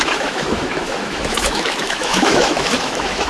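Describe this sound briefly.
Sea water washing and splashing against shoreline rocks, with wind buffeting the microphone and a few louder swells.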